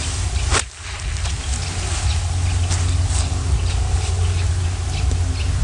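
One full pitching-wedge shot: a single sharp click of the iron's clubface striking the golf ball about half a second in, over a steady low rumble of wind on the microphone.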